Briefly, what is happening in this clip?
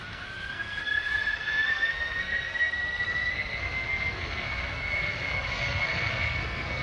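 Heavy jet airliner's engines spooling up to takeoff power.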